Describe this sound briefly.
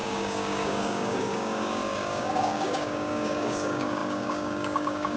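Nespresso Momento coffee machine brewing a capsule: its water pump hums steadily, with a fine crackle of coffee flowing into the cup.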